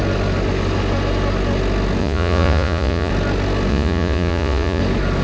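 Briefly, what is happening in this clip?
Compact tractor engine running steadily as the tractor drives with its front loader.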